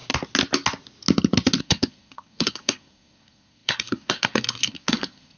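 Typing on a computer keyboard: quick irregular key clicks in bursts, with a pause of about a second midway.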